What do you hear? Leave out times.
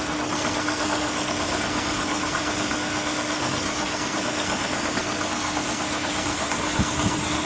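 A working narrowboat's engine running steadily as the boat pulls away from the lock, over the rush of churned and flowing canal water.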